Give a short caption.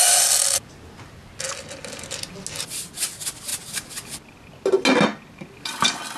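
Dry popcorn kernels rattling against a stainless steel pot as they are poured in and spread by hand.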